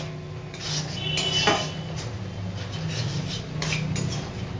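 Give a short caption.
Metal spatula scraping and stirring thick spice masala in a metal kadai, in irregular strokes. A couple of the strokes ring briefly against the pan, and a faint low hum runs underneath.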